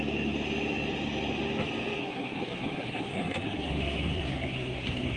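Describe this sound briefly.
JCB JS140 tracked excavator's diesel engine running steadily under working load, with a steady high whine over it as the arm swings and the bucket digs soil.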